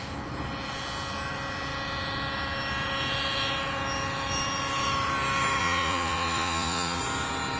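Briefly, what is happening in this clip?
70 mm electric ducted fan of a radio-controlled F-18 model jet running at high power, a steady whine over a rush of air as the model leaves the runway and climbs away.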